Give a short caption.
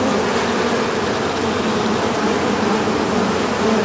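Many honeybees buzzing steadily in flight all at once.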